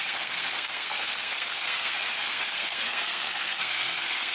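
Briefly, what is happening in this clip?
Ripaljka waterfall at its thin autumn flow: water falling and sliding over mossy rock into a pool, a steady rushing splash.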